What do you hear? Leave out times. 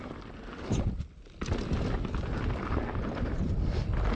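Mountain bike riding fast down a dirt and gravel trail: wind buffeting the action camera's microphone over tyre rumble and knocks and rattles from the bike.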